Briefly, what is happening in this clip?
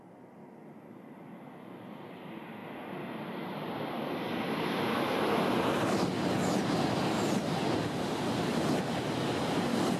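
Shinkansen bullet trains passing at high speed.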